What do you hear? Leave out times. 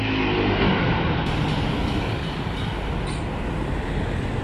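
Road traffic passing close by: a steady rush of cars and a motorcycle driving past.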